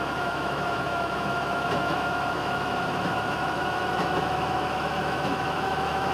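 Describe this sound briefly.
Railroad motorcar (track speeder) running along the rails.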